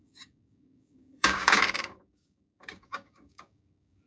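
Steel workshop parts clattering against a checker-plate bench top: one loud metallic clatter about a second in, lasting under a second, then a few light metal clicks.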